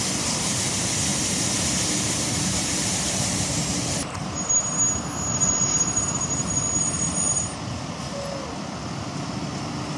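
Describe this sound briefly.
Schwarze A7 Tornado regenerative-air street sweeper at work.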